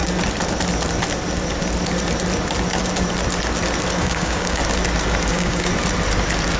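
Whisk stirring a thick tomato sauce in a glass measuring cup: faint, quick, irregular ticking and clicking of the whisk against the glass.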